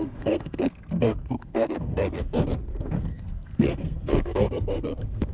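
Armado chancho catfish grunting out of the water as it is handled: a loud run of rapid, irregular, pig-like croaks.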